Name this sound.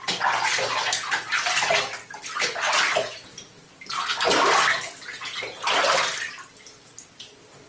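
bathtub water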